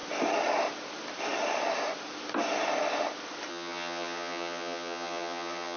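Fountain pen's fine, flexible 14k gold nib drawn across paper in faint scratchy strokes, three about a second apart, then quieter.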